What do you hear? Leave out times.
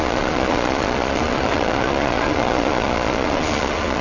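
Cabin sound at the rear of a 2009 NABI 40-SFW transit bus: its Caterpillar C13 diesel engine running with the engine cooling fans on, a steady drone.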